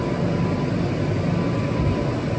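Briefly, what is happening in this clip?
A tractor engine running steadily while a tipping trailer's raised body empties sugar beet, the beet sliding and tumbling onto a pile on a concrete floor.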